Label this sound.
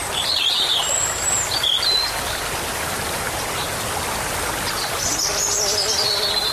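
birds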